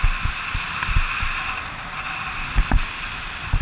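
Wind buffeting a camera's microphone in paragliding flight: a steady airflow hiss with irregular low thumps, the strongest about three seconds in and just before the end.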